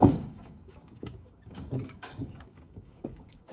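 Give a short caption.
Irregular knocks, taps and scrapes from hand work on a mortared stone wall and wooden scaffold planks.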